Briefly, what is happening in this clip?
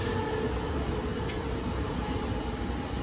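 Siemens light-rail trolley running along the track, heard from inside the cab: a steady rumble of wheels on rail, with a faint electric motor whine that drifts slowly lower in pitch and scattered light clicks.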